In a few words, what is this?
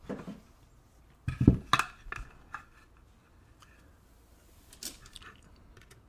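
lock cylinder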